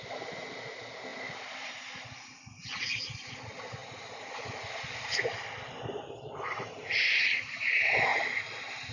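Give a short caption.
A stream of blown air hissing steadily over a phone logic board to cool it after hot-air removal of the Tristar chip.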